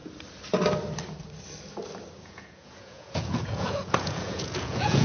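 A person moving on foot through an echoing concrete bunker: irregular footsteps, scuffs and knocks, louder about a second in and again past the middle.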